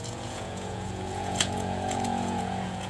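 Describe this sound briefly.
Bubble wrap being pulled and torn off a box: plastic crinkling with scattered sharp clicks and pops.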